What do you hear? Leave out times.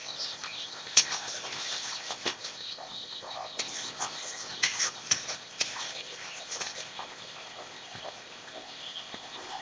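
Long metal spatula stirring a thick duck curry in a large aluminium pot, knocking and scraping against the pot's metal side several times, over a faint steady hiss.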